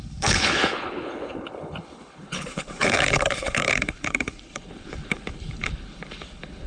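A single muzzleloader rifle shot about half a second in, its echo rolling away over the next second and a half. Then a couple of seconds of rustling and handling noise, with scattered clicks.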